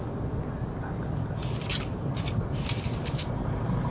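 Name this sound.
cat eating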